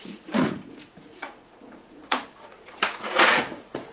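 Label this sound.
television chassis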